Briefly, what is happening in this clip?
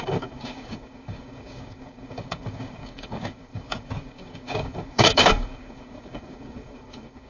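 Honeybee colony humming steadily at close range inside the hive. Scattered scratchy knocks come from bees crawling and bumping on the camera.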